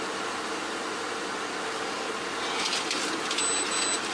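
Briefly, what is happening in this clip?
A steady hum of an idling vehicle under a hiss.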